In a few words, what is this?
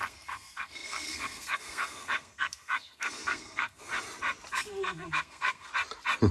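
dog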